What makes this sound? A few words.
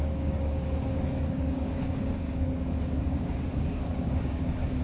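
bus engine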